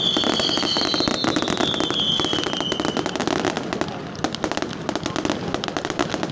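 Fireworks going off in dense, rapid crackling and popping, with a high whistle falling slowly in pitch that fades out about three seconds in. The crackling thins out and gets quieter in the second half.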